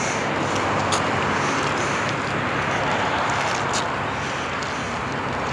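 Steady rush of highway traffic, with a couple of faint clicks about half a second in and again about three and a half seconds in.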